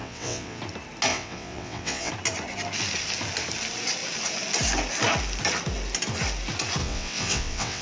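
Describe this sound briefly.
Metal spatula stirring and scraping scrambled eggs with onions, capsicum and green chillies around a metal kadai, over a steady sizzle of frying.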